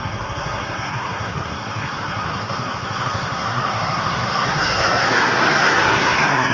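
Highway traffic: cars passing at speed on a multi-lane expressway, a steady rush of tyres and engines that grows louder about four and a half seconds in as a minivan goes by close to the verge.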